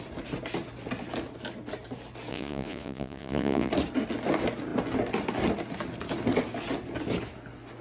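Clear plastic packaging tray crinkling and clicking as it is pulled out of a cardboard box. The crackling is loudest about three and a half seconds in and fades near the end.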